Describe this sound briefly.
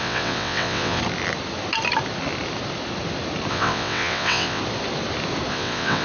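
Cookware and utensils being handled during camp cooking, clinking and knocking: a few scattered clicks.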